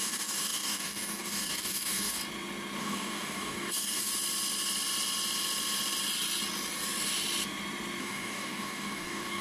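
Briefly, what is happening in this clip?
Belt linisher running, with a flat metal bar ground against its abrasive belt in two passes, each a harsh hiss over the machine's steady hum.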